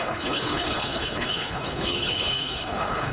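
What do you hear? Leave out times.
Vehicle horns sounding in long held blasts over street traffic.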